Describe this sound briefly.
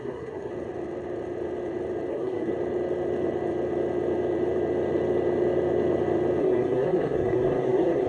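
Diesel locomotive engine sound from a Coastal DCC sound file for a Class 68, played by a decoder through a large EM2 speaker in a Dapol OO model.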